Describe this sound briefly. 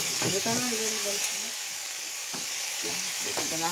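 Diced pork and mushrooms frying in oil in a cast iron skillet, with a steady sizzle and some wooden-spatula stirring.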